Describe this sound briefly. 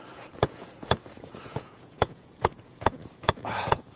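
Hatchet striking the top of a wooden stake, pounding it into a clay pond bottom.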